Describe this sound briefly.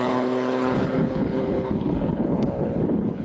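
Suzuki Swift Sport Hybrid rally cars' turbocharged four-cylinder engines revving hard on a tarmac rally stage. The pitch climbs and falls again and again with gear changes and lifts off the throttle.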